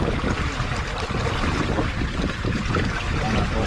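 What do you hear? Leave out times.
Wind buffeting the microphone over the rush and slap of water along the hull of a small wooden sailing dinghy under way, with a few light clicks.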